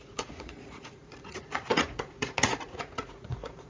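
Hands handling an empty cardboard trading-card box: a scatter of light clicks and scratches of cardboard.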